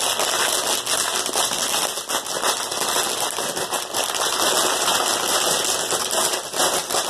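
Clear plastic wrapping crinkling and crackling as a wrapped bundle of diamond-painting drill packets is handled, with one sharper click partway through.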